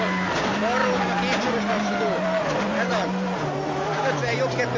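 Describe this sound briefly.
Ford Focus WRC rally car's turbocharged four-cylinder engine heard from inside the cockpit at stage pace, held high through quick gear changes.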